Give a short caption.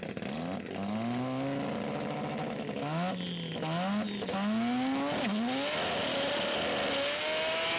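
Drag race car engine revving hard in repeated swells during a burnout, its pitch swinging up and down.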